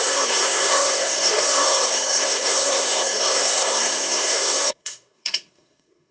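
Electric mixer grinder running at full speed, grinding a wet green herb-and-spice paste, its pitch rising and falling over and over as the blades churn the load. It cuts off abruptly about five seconds in, followed by two brief clatters.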